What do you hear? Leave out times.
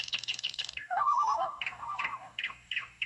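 A string of different bird calls one after another.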